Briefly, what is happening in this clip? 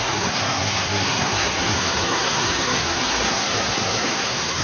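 Steady rushing and splashing of an artificial pool waterfall, heard from right under the falling water.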